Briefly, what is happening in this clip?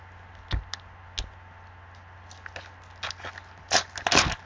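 Foil trading-card pack wrapper being torn open and crinkled in gloved hands.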